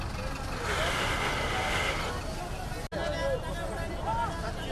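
Busy street: scattered voices of a passing crowd over steady traffic rumble, with a brief hiss about half a second in and a momentary dropout just past halfway.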